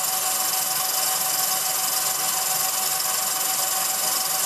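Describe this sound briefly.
Home-movie film projector running: a steady mechanical whir with a high hiss and a few fixed whining tones.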